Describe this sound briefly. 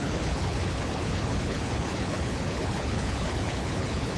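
Water rushing over a small rocky cascade.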